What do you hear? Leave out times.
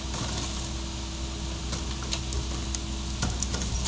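Mack MR garbage truck's Caterpillar diesel engine running steadily.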